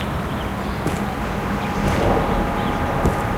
Multiple sounds, footsteps, fountain, helicopter
multiple, random